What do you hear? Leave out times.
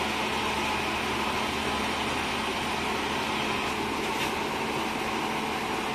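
Asphalt paver finisher's diesel engine running steadily, a constant drone, with a few faint clicks.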